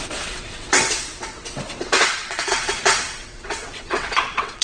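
Metal tools and parts clinking and clanking during work on engine belt pulleys: a handful of sharp, uneven knocks with short pauses between them.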